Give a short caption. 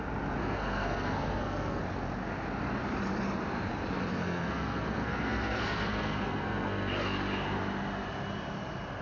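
Road traffic heard from a moving bicycle: motor vehicle engines running steadily.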